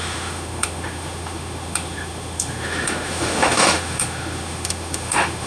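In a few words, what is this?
strobe light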